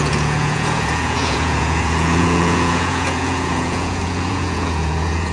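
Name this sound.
truck engine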